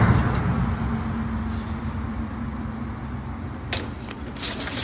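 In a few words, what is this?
nail gun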